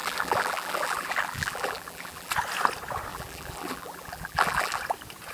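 Hands groping through shallow muddy water for fish, sloshing and splashing irregularly, with a few sharper splashes.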